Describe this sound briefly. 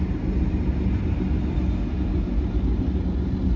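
Diesel engine of a stationary passenger train idling steadily, a low drone.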